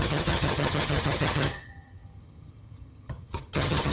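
Pampered Chef plunger food chopper being pounded rapidly to chop green onions, its plunger and blades clacking loudly in quick succession. The pounding stops about one and a half seconds in, two single clicks follow, then another short burst of pounding near the end.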